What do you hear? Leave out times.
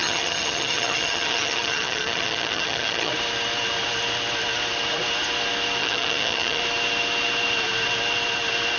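Metal lathe running under power while a tailstock drill bit cuts into the spinning workpiece, a steady motor-and-gear whine.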